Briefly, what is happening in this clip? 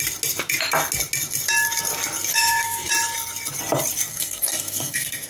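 A metal spoon stirring a thick soy-yogurt and tomato dressing in a white bowl, scraping and clinking against the sides, the bowl ringing briefly after some of the knocks.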